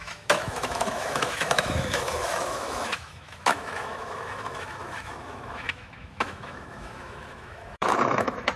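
Skateboard wheels rolling on concrete, broken by sharp clacks of the board popping and landing tricks, the loudest about half a second in and a cluster near the end.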